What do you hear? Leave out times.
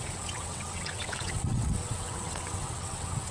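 Hands and feet sloshing in shallow muddy water.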